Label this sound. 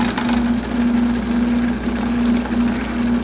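motor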